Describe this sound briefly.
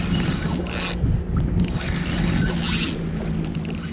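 Wind buffeting the microphone on a fishing kayak, with scattered short knocks and scrapes on the boat and a steady low hum underneath.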